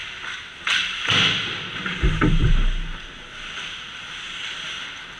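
Ice hockey play in front of the net: sharp cracks of sticks on the puck, the loudest about a second in as a shot comes on goal and is saved, followed by a few heavy low thuds close by, over the scrape of skates on the ice.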